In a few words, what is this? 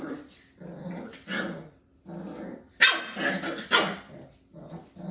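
puppy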